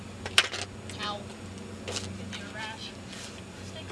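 A skateboard clacks once, sharply, on the asphalt about half a second in, followed by a few lighter knocks. Faint voices talk after it, over a steady low hum.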